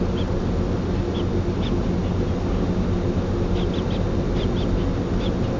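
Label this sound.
chirps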